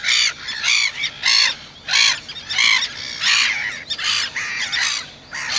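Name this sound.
gull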